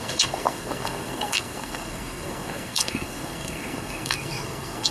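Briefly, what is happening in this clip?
A person eating noodles with chopsticks.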